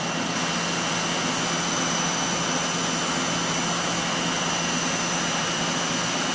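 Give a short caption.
Outdoor air-conditioning condensing unit running steadily: a constant rush of air from the condenser fan over a low hum, with a faint high whine, while the system runs under gauges for a refrigerant charge check.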